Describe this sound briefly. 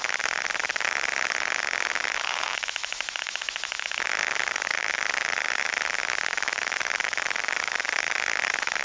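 Steady hissing static.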